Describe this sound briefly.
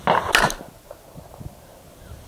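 Ruger SR1911 pistol with a Storm Lake threaded barrel fired slowly in single aimed shots.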